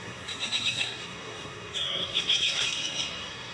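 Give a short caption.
A bird chirping in three short bursts of quick, high, repeated notes.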